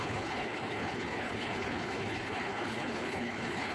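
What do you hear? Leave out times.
Belt-driven metal lathe with a stepped cone pulley running, its spindle turning a steel workpiece against the cutting tool: a steady mechanical rumble and rattle with a faint even whine.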